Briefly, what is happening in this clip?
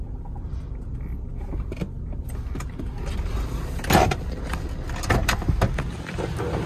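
Ryko Voyager II car wash running, heard from inside the car: a steady low rumble with a few knocks.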